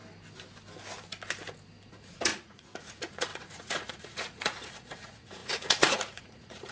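Packaging of an ESD wrist strap being handled and opened: irregular crinkling and small clicks, with the sharpest clicks about two and a half seconds in and again about six seconds in.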